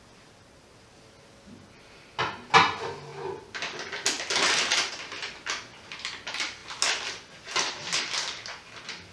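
A metal primus stove set down in a ceramic sink with a knock a little under two and a half seconds in, followed by a run of rough scrubbing strokes, about one or two a second.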